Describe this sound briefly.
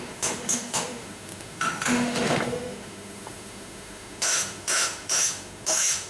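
Metal spoon clinking and scraping against a stainless steel kadai while roasted cashews in ghee are stirred and scraped out, each strike ringing briefly.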